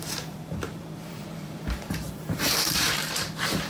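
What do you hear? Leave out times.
Cofra steel-toe safety boots stomping on a plastic toy on a tile floor: irregular sharp cracks and crunches of plastic breaking, with clacks of the soles and loose fragments on the tiles.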